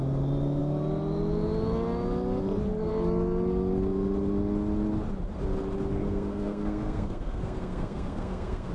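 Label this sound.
motorcycle engine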